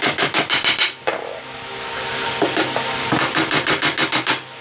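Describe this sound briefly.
Hammer nailing pine pallet slats.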